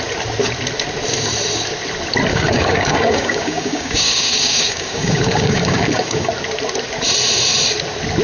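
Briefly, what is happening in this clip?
Scuba diver breathing through a regulator: a short hiss from the demand valve on each inhale.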